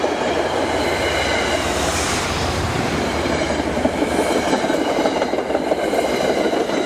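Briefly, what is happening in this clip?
Metro-North push-pull passenger coaches rolling past close by, gathering speed: a steady loud rumble of wheels with clickety-clack over the rail joints and some metallic ringing.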